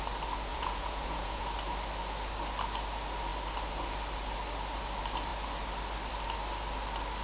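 A few faint, scattered computer mouse clicks over a steady low hum and hiss, with a thin faint whine in the background. The clearest click comes near the end.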